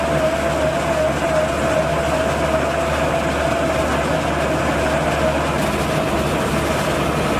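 Veenhuis Super forage wagon unloading chopped corn silage, its chain floor and rear beaters driven by the New Holland TVT170 tractor's PTO, with the tractor engine running under load. A steady whine sits over the low engine hum and mechanical clatter.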